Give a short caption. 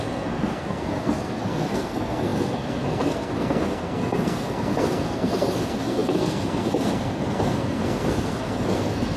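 Steel wheels of a string of coal hopper cars rolling slowly past on the rails: a steady rumble with irregular clicks as the wheels pass over the rail joints.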